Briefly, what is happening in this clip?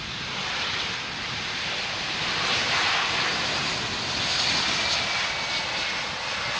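Airbus A321neo's jet engines running as the airliner rolls past close by: a broad rushing roar that grows louder.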